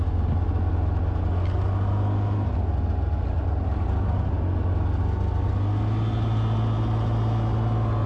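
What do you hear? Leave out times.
Snowmobile engine running at speed, heard from on board the moving machine.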